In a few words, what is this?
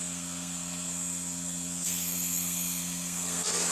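thermoforming machine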